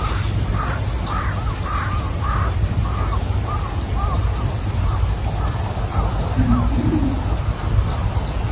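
A crow cawing faintly, a long run of short calls about two a second that stops about three-quarters of the way through. A steady high hiss runs throughout, and a short low call comes near the end.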